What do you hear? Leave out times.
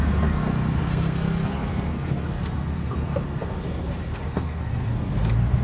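Street traffic: motor vehicle engines running and passing, with a steady drone that rises and falls, and people talking indistinctly; a few faint short knocks.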